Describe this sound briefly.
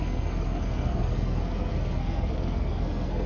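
A large Amazon passenger riverboat's engine running steadily underway: a continuous low drone.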